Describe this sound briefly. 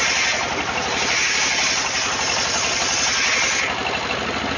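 Old diesel engine running steadily as it drives a large circular saw bench. The blade cuts lengthwise through a teak log, and the higher-pitched sawing noise comes and goes several times over the engine's steady note.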